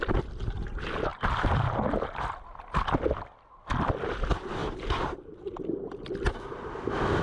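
Sea water sloshing and gurgling in irregular surges as surf washes around the microphone, with a brief dropout about three and a half seconds in.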